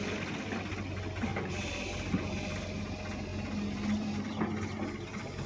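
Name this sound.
excavator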